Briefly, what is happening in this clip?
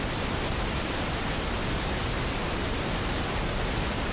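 Pink noise test signal: a steady, even hiss spread across the whole range from deep to high, unchanging throughout.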